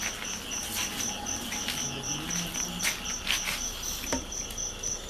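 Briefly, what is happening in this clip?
Cricket chirping in a steady, rapid, high-pitched pulse with other night insects, broken by a few sharp clicks and knocks.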